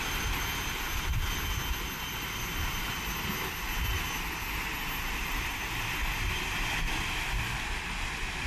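Steady outdoor rushing noise with irregular low gusts of wind on the microphone, and a faint high steady tone that fades out about halfway through.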